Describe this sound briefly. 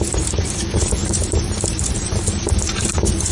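Wood campfire burning, crackling with a constant scatter of small pops and a few louder pops, over a steady low rumble.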